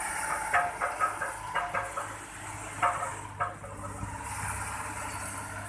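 Diesel engine of an Ingersoll Rand single-drum road roller running steadily at close range as it rolls over fresh asphalt. Several sharp clacks come in the first four seconds, and passing traffic makes a hiss that swells and fades.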